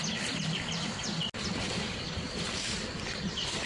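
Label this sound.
insects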